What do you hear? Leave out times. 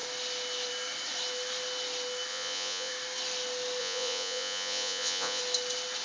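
Vacuum cleaner running steadily with a constant whine, its nozzle worked over a dog's coat.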